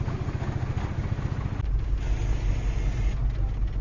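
Dala-dala minibus engine running with a steady low throb; from about two seconds in it changes to a deeper, stronger rumble heard from inside the minibus cabin.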